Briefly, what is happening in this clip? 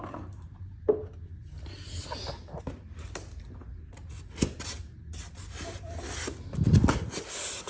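Cardboard shipping box and styrofoam packing inserts being handled and opened.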